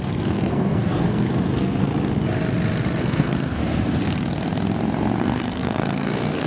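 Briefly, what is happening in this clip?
A stream of motorcycles riding past, their engines running loud and continuous, with the pitch rising and falling as individual bikes go by.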